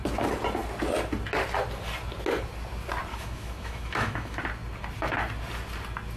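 Clear plastic compartment box of heat-shrink tubing being handled on a workbench: a run of irregular plastic clicks, knocks and rattles, the sharpest about two and a half and four seconds in.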